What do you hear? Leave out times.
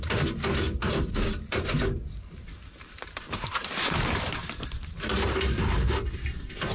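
Bristle brush scrubbing dust off the sheet metal and parts of a Lennox gas furnace, in quick, irregular scratching strokes with small clinks and knocks.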